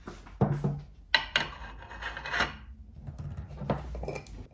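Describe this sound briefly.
A glass tumbler and a glass jar set down on a wooden dining table: a few separate clinks and knocks, some with a short glassy ring.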